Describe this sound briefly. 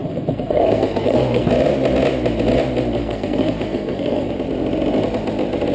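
Honda MTX 80's small two-stroke single-cylinder engine running at idle.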